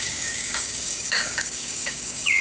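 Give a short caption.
Carrot and bell pepper strips sizzling in hot oil in a stainless steel pan, stirred with a silicone spatula, with a few light taps of the spatula on the pan.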